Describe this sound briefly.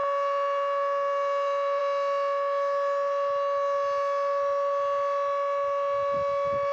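Federal Signal Model 7 outdoor warning siren sounding its steady alert tone on a test, holding one unchanging pitch.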